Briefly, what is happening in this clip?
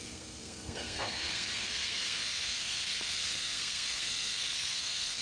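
DR class 41 steam locomotive 41 1144-9 hissing steam while standing.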